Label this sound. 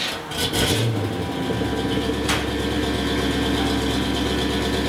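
truck engine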